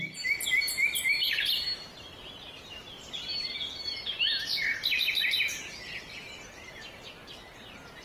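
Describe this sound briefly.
Birds singing: quick runs of high chirps and trills in two long bouts, over a faint steady background hiss.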